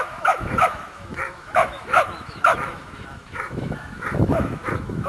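A dog barking repeatedly in short, sharp barks, about two a second, with the barks growing fainter in the second half, where a low rumbling noise comes in.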